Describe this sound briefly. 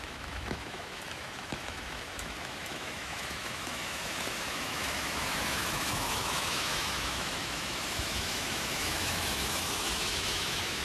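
Steady rain hissing, with scattered sharp ticks of drops landing close by.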